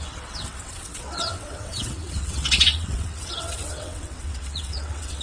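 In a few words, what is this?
small birds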